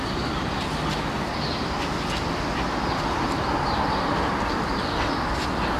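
Steady outdoor background noise with a low rumble like distant traffic, and a few faint short high chirps.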